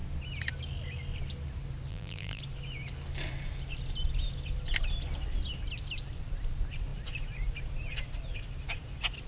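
Birds chirping in short repeated calls over a steady low rumble, with scattered sharp clicks. About three seconds in, a brief whoosh falls in pitch.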